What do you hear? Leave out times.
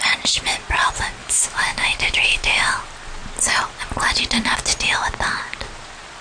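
A woman whispering close to the microphone, with small clicks between phrases.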